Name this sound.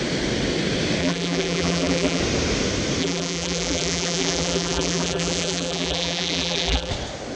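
ocean surf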